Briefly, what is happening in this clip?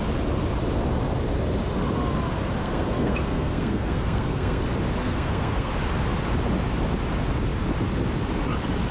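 Ocean surf washing steadily onto a beach, with wind rumbling on the microphone.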